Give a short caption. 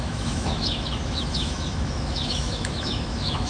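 Many small birds chirping in short, rapid, overlapping calls, over a low steady hum.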